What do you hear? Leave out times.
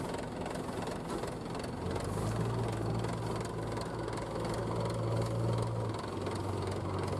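Diesel engines of a JCB backhoe loader and a Mahindra 475 DI tractor running under load, working to free a mired, fully loaded trailer.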